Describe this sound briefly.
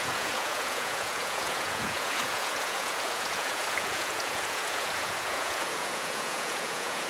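Creek water running steadily over a shallow, rocky bed.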